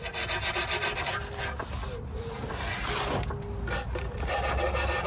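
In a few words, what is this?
gasket scraping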